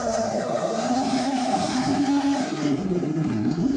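Motors and propellers of a 5-inch FPV freestyle quadcopter whining, heard from the craft itself. The pitch rises and holds, falls steeply a little under three seconds in as motor speed drops, then climbs sharply again near the end.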